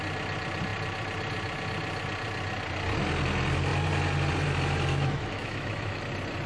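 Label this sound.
backhoe loader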